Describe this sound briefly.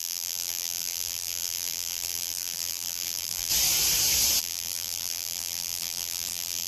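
Steady, high-pitched chorus of insects in summer woodland.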